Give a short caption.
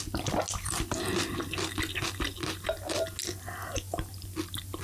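Close-miked eating sounds: chewing with many short wet clicks, and sips of malatang broth taken from a spoon.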